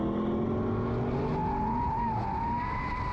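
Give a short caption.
Ferrari 488 Pista's twin-turbo V8 revving hard through drifts, with tyre squeal and heavy wind noise on the car-mounted microphone.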